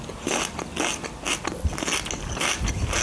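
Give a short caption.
A person chewing a mouthful of Greek salad.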